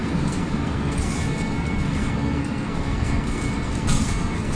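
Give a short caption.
Mercedes-Benz Citaro C2 city bus heard from inside while under way: a steady engine and road rumble, with a few sharp clicks from the cabin.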